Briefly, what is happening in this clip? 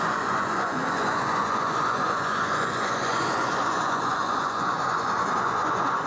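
Running sounds from a sound-equipped HO-scale model steam locomotive's speaker, over the steady noise of a busy exhibition hall.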